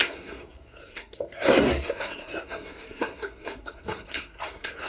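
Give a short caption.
Close-up eating sounds: red lentil dal being mixed into rice by hand, with chewing and mouth clicks in irregular short bursts.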